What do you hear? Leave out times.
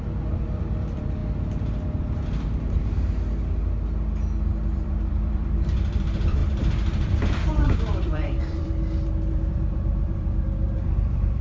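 Interior sound of an ADL Enviro 400 diesel double-decker bus on the move, heard from the passenger saloon.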